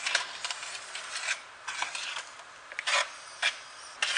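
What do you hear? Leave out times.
Metal fork beating a liquid batter of eggs, sugar, oil and milk in a well of flour on a wooden pastry board.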